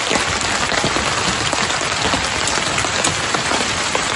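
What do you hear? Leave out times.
Steady rain falling, with many irregular drops pattering on a tarp overhead and on the dry leaf litter, and a few louder single drips.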